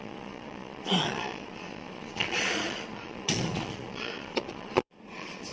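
A man breathing hard in short noisy exhales during and after a set of dumbbell presses, with a few sharp knocks and clicks as the dumbbells are handled and set down. The sound drops out for an instant just past the middle.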